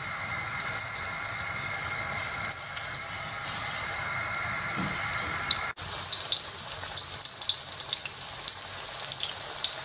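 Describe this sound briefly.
Besan-battered chicken pakoras deep-frying in hot oil: a steady sizzle full of small crackles.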